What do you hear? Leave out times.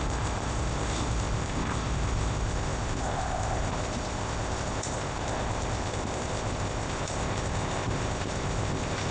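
Steady rain-like hiss of outdoor ambience.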